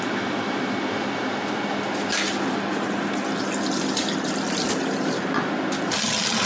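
Eggs frying in a square pan on a hob: a steady low hum at first, one knock a couple of seconds in, then the sizzle swells sharply about six seconds in, with small crackles.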